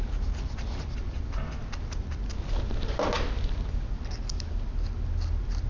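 Fingers turning a small screw in a hand-made knob: faint scraping and small clicks, with one louder rustle a little past halfway, over a steady low hum.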